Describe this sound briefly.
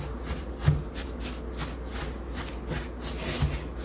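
Spatula stirring crushed chocolate biscuit crumbs with melted butter in a bowl: faint, irregular scraping and clicking with a few soft knocks.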